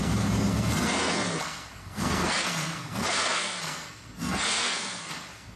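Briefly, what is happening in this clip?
Carbureted 406 small-block Chevy V8 running cold on open headers, a loud steady rumble just after its first start.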